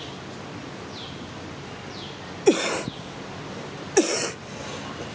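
Three short, sharp coughs, about a second and a half apart. A faint high chirp, falling in pitch, repeats about once a second behind them.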